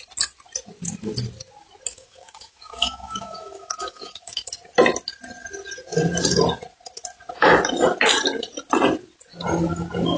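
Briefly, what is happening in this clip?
Soy-sauce braising liquid simmering around chicken pieces in a skillet, with faint, irregular pops and clicks.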